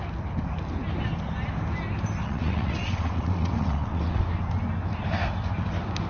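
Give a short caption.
Hoofbeats of a horse cantering loose on soft arena dirt, a soft repeated thudding.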